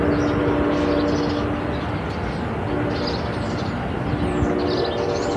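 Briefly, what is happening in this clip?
Distant train horn playing a chord in a long–long–short–long sequence.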